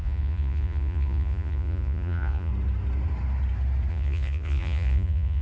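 1954 Chevrolet Corvette's 235 Blue Flame straight-six running at idle, a loud, steady low rumble heard from the driver's seat, with a brief rougher, noisier patch about four seconds in.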